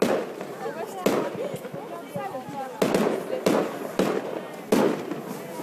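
Aerial firework shells bursting: about seven sharp bangs at uneven intervals, two in quick succession about two and a half seconds in. Voices in the background.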